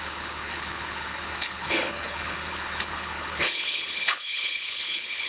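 Front brake rotor of a 2004 Honda Pilot spun by the idling engine in first gear, scraping against an on-car brake lathe's carbide cutting bits: a steady metallic whir and hiss with a few sharp clicks. About two thirds of the way through, the low hum drops out and the sound turns higher and hissier, with a few steady high tones.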